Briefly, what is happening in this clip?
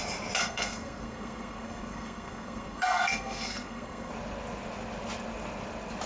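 A metal saucepan clinking and clattering against china dinner plates as carrots are dished out.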